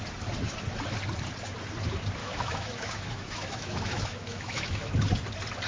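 Open-water ambience: water lapping and trickling under a steady hiss, with a low rumble that swells briefly twice.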